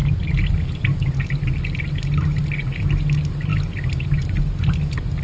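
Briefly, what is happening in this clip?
Water pouring and dripping into a glass dish full of water: a steady splashing, bubbling rush with many sharp drip ticks.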